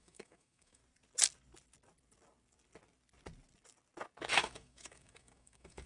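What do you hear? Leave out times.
Foil trading-card packs being torn open and handled: a few short tearing and crinkling sounds, scattered among near silence.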